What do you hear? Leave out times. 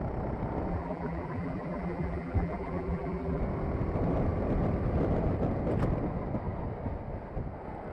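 Four-stroke engine of a Sodi RT8 rental kart running at speed, heard from onboard. Its pitch rises and falls as the throttle is worked through the corners.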